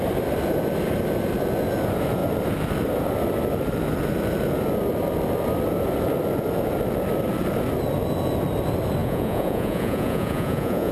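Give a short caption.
Multiplex EasyStar RC plane's electric pusher motor and propeller, with steady wind rush over an onboard camera mounted on the wing.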